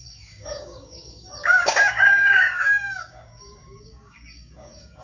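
A rooster crows once, loud and held for about a second and a half, starting a little under two seconds in, over faint high chirping.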